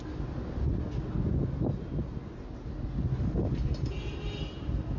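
Outdoor street noise: a steady low rumble of traffic under the murmur of a gathered crowd, with brief raised voices about one and a half and three and a half seconds in and a short high tone a little later.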